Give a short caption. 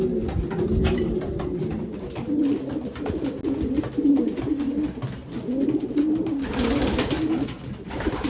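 Racing pigeon cocks cooing to their hens, many calls overlapping without a break, in a small loft with a few brief rustling bursts among them.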